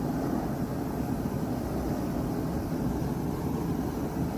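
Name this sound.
balloon burner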